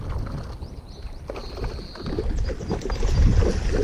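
A hooked trout splashing and thrashing at the surface of shallow creek water, over a low rumble of wind on the microphone.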